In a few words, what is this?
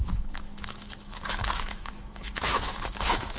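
card pack wrapper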